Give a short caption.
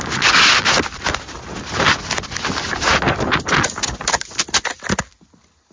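Horse bolting at a fast gallop and bucking, heard through a jostled phone microphone: hoofbeats mixed with heavy handling knocks, rubbing and thumps.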